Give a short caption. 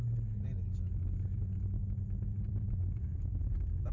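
Steady low rumble of a BMW 318i's engine and tyres heard from inside the cabin while driving.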